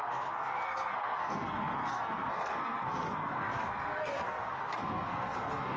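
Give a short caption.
Muskets and accoutrements clattering during drill: a string of sharp, irregular clicks and knocks as the rifles are handled, over a steady outdoor hiss and faint voices.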